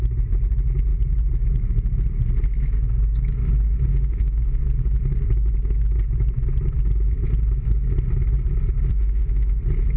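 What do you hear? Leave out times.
A motorbike's engine running steadily while riding slowly in traffic, under heavy wind rumble on the microphone.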